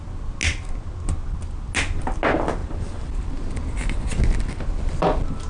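Hand wire cutters and strippers snipping and stripping the wires of a mains cable: four sharp snips at uneven intervals, with fainter ticks and handling between.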